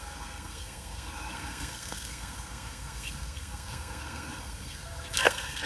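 A hooked fish splashing as it is yanked out of a small pond on a fishing pole: one short, sharp splash about five and a half seconds in, over faint outdoor background with a low rumble.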